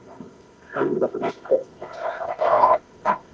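A man's voice, quiet and halting: a drawn-out "So" about half a second in, followed by a few soft murmured sounds.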